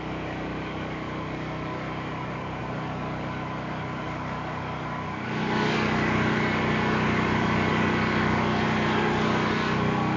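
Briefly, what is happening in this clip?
A small engine running steadily at a constant speed.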